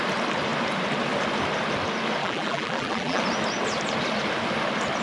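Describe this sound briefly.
Steady rushing of a shallow, fast-flowing river's current over a riffle: an even water noise that holds without a break.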